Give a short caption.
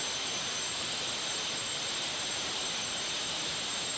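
Engine room din of CRM 18D/SS 18-cylinder marine diesel engines running: a loud, steady roar with several high, steady turbocharger whines over it.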